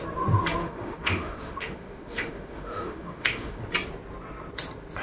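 Close-up chewing of raw leafy vegetables, with sharp mouth clicks coming irregularly, about seven in all.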